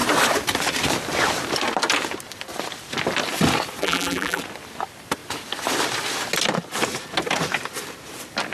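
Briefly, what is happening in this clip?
Camping gear being handled in the back of a Jeep: bags and fabric rustling, with scattered knocks and clunks.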